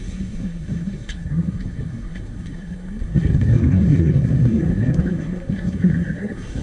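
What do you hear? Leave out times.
Scuba diver breathing through a regulator, heard underwater.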